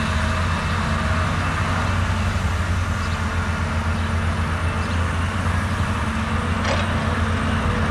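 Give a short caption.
CAT 320D RR hydraulic excavator's diesel engine running steadily while it works, with four sharp knocks.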